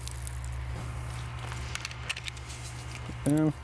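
A foam cannon being fitted to a pressure-washer gun: several light clicks and handling sounds in the first half, over a steady low hum. A short spoken word comes near the end.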